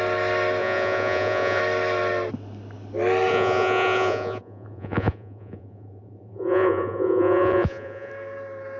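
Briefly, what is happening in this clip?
Steam locomotive chime whistles blowing a series of blasts.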